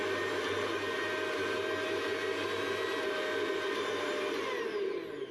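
Flipkart SmartBuy 500 W mixer grinder's motor running at speed with the small jar fitted, a loud steady whine. About four and a half seconds in it is switched off and winds down, its whine falling in pitch as it fades.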